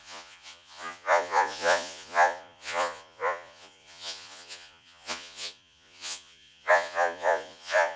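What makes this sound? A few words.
dog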